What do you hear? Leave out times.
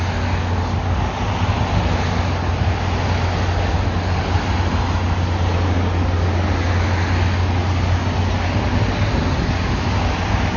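Steady road traffic noise along a busy city street, with a strong, even low hum and no single standout event.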